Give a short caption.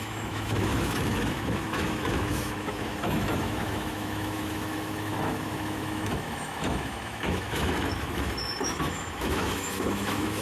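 Automated side-loader garbage truck at work: the diesel engine runs and revs up and down as it drives the lifting arm. Repeated clanks and bangs come from the arm and body, with hisses of the air brakes between them.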